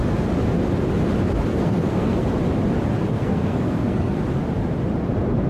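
Surf washing up onto a sandy beach in a steady rush, with wind buffeting the microphone.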